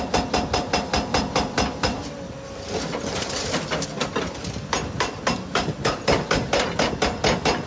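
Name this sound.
hydraulic breaker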